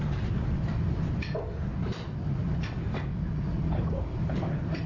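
Gym room noise: a steady low rumble with scattered short clanks and clicks, as of weights and equipment being handled.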